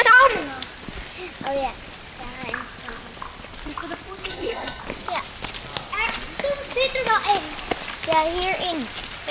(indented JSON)
{
  "title": "Onderdoorgang Coöperatiehof, Amsterdam, Nederland - Onderdoorgang/ Passage",
  "date": "2013-09-10 15:00:00",
  "description": "(description in English below)\nDe onderdoorgang naar dit hofje is de perfecte plek om, zeker als kind zijnde, je gil kwaliteiten eens goed in te zetten...\nThe passage to the courtyard is the perfect place, especially for children, to show of your screaming qualities...",
  "latitude": "52.35",
  "longitude": "4.90",
  "altitude": "6",
  "timezone": "Europe/Amsterdam"
}